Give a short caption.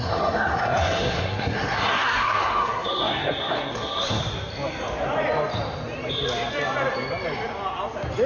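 Indoor volleyball play: players' voices calling out in a reverberant gym, with the ball hitting hands and floor at intervals.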